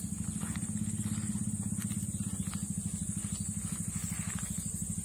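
A small engine running steadily at idle, a fast even low pulse, with a steady high-pitched hiss over it.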